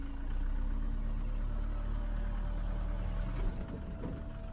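Steady low rumble of a vehicle engine running, which eases off about three and a half seconds in, with a brief knock at that point.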